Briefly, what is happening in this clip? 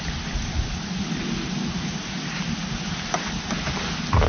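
A few faint clicks and a knock.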